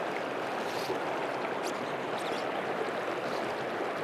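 Small stream running steadily, its water rushing where it spills past a jam of sticks into a pool.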